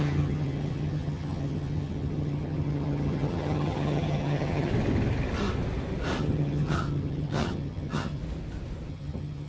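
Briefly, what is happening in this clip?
An engine running steadily with a low hum.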